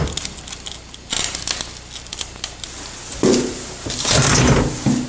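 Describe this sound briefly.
Rustling, scraping and knocking as someone squeezes in through a narrow opening, with the camera being handled close to the surfaces.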